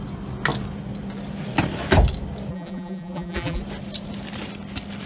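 Scattered faint clicks and knocks of hands on the plastic rear centre console of a car interior, the loudest a single knock a little past one and a half seconds in, over a faint steady low hum.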